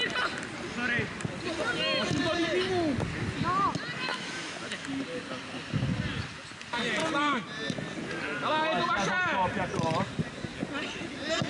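Footballers shouting and calling to each other across an open pitch, with occasional sharp thuds of a football being kicked, one just before the end.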